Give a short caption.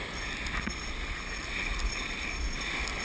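Ocean surf breaking and washing around the legs, swelling and fading as each wave comes through, with wind rumbling on the microphone. A few sharp knocks stand out.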